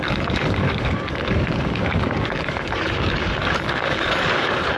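Wind rushing over the microphone and tyre noise from a Nami Klima electric scooter on the move: a steady rush full of small crackles.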